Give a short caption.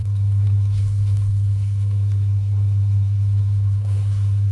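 Vegetables and meat sizzling in a steel wok over a gas burner, stirred and tossed with a steel spatula.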